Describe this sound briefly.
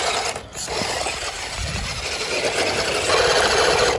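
Small electric drive motors and gearboxes of toy RC rock crawlers whirring as the trucks climb over dirt and rocks, with the tyres scraping and crunching on loose soil. The whirring comes in spurts.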